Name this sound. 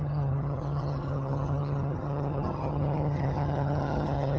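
outboard motor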